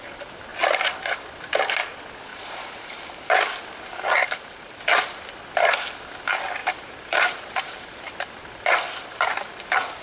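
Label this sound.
branches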